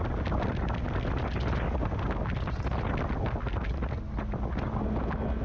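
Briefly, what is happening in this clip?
Honda S2000 four-cylinder engine, fitted with an aftermarket header and single-exit exhaust, revving high around 7,000 rpm as the open roadster is driven flat out on track. Heavy wind buffets the microphone throughout.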